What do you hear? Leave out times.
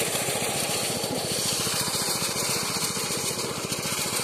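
Small engine of a motorized rice threshing machine running steadily under load, with a rapid even firing rhythm.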